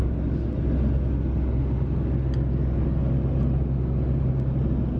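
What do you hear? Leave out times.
Claas Dominator 208 combine harvester running steadily at working speed as its unloading auger pours sunflower seed into a trailer.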